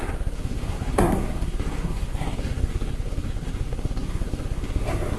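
Fast, steady ticking buzz in the recording, a fault in the audio track, running under everything, with a few brief louder sounds over it.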